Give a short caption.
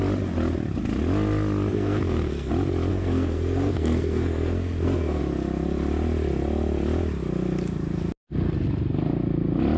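Off-road dirt bike engine running with revs rising and falling as it rides.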